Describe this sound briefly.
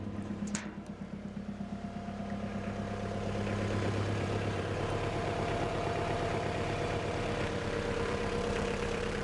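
Kubota tractor's diesel engine idling steadily.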